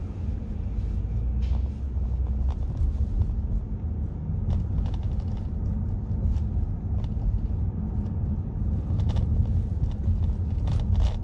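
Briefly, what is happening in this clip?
Steady low rumble of a car's engine and tyres heard from inside the cabin while driving slowly in traffic, with a few brief clicks and knocks scattered through.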